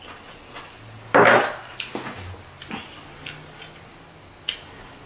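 Table sounds of handling a small glass sauce dish over a wooden cutting board: one short, loud noisy sound about one and a half seconds in, then a few light clicks of glass and wood.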